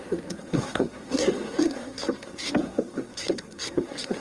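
Hand ratchet on an extension turning out valve cover bolts, clicking in quick uneven runs of about three or four clicks a second.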